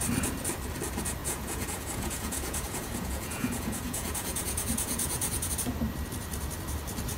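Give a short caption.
Colored pencil scratching faintly on toned paper in quick, short, evenly repeated hatching strokes, with a couple of brief pauses.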